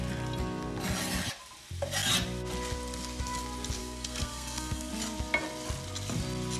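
Sliced onions sizzling in hot oil in a frying pan, flaring up loudly just after they go in about one and a half seconds in, then stirred with a wooden spatula that scrapes and taps against the pan. A steady low hum runs underneath.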